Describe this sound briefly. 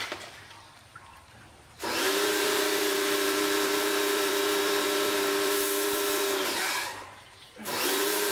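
Small pressure washer's motor-driven pump starting up and running with a steady hum over the hiss of its water jet.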